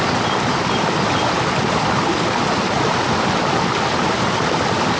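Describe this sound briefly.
Steady rush of a river in flood, white water pouring over falls and rapids swollen by heavy spring rain.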